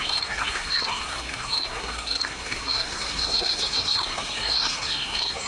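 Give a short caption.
Flowing stream water running steadily, with birds singing.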